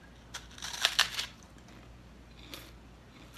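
Crunching bites into a crisp corn-puff snack, with its foil wrapper crinkling: a quick run of crunches about half a second in, then a couple of fainter ones.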